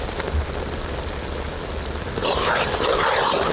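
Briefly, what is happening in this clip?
Curd sizzling as it is poured into hot spiced oil and masala in a pan.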